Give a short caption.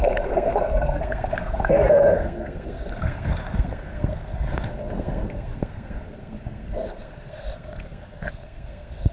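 Muffled underwater water noise picked up by a submerged GoPro: low rumbling and gurgling.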